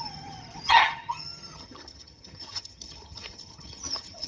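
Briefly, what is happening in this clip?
Dog whining in play.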